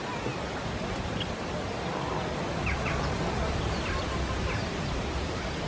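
Birds chirping briefly, a few short high calls scattered about a second apart, over a steady rush of wind and outdoor noise.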